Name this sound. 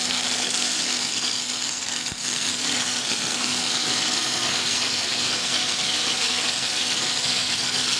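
welding arc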